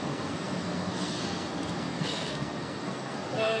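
Single-phase capacitor-run induction motor running steadily on the bench, with a continuous hum and whir. It is turning clockwise after its main-winding leads were reversed.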